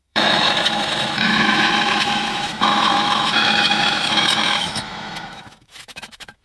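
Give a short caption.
Electric drill running with a twist bit cutting through a steel plate.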